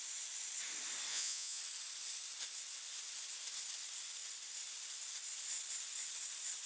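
Steady high hiss of hot nitrogen blowing from a plastic hot-air welding gun's speed tip as a filler rod is melted into a plastic bumper.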